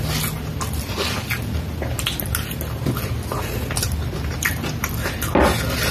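Close-miked chewing of a mouthful of chowmein noodles, with scattered small wet clicks and a fork working the noodles on the plate. A single sharp knock near the end is the loudest sound.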